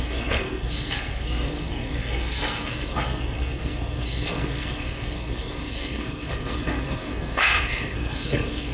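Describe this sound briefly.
A steady high-pitched insect drone, with a few scattered soft knocks and taps.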